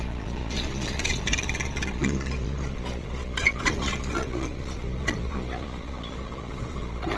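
Diesel engine running steadily at idle, a low hum, with scattered light clicks and knocks.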